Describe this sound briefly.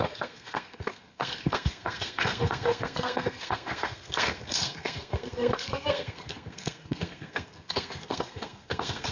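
An audience clapping, with voices mixed in.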